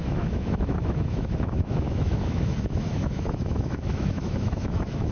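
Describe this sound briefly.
Wind buffeting the microphone alongside a moving steam locomotive, over the steady rumble of the running train.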